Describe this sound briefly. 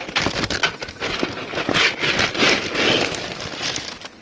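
Crackling, rattling handling noise of dry dog kibble shifting in a plastic bucket as it is carried and jostled. It is irregular, with several louder swishes.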